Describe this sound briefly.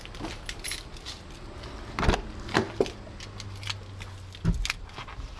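A string of irregular sharp clicks and light knocks over a steady low rumble.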